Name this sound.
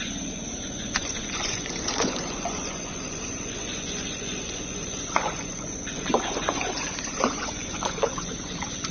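water splashing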